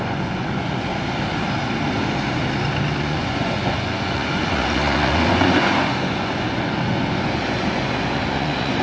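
Jeep Wrangler Rubicon's engine running at low crawling speed as it picks its way over rock and sand, swelling briefly about four and a half to five and a half seconds in.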